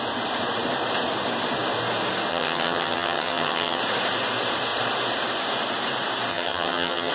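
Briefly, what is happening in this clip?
Several electric toy trains running at once on a three-rail tinplate layout.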